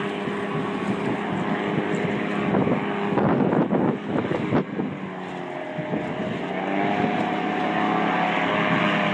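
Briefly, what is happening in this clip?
Airboat's engine and air propeller running.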